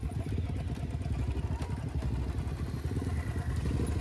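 Motorcycle engine running at low revs with a steady, rapid beat of firing pulses as the bike is ridden slowly down a rocky slope.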